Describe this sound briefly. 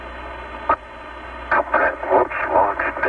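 Apollo air-to-ground radio channel: bursts of narrow-band radio static and muffled, indistinct transmissions come and go.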